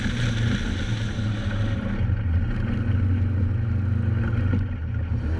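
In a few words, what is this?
dune buggy engine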